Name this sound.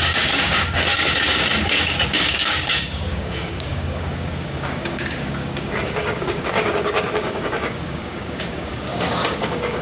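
instrument tray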